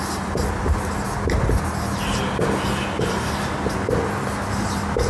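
Marker pen writing on a whiteboard: faint, irregular short taps and strokes as letters are formed.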